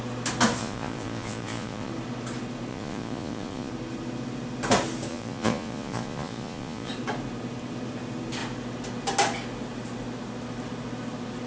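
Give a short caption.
Clatter and knocks from a metal tilt-out storage bin being opened and dry glaze material (dolomite) being scooped into a plastic bowl.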